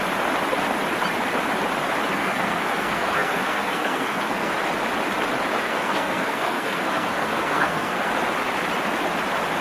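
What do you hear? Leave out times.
Shallow stream running over rocks and stones.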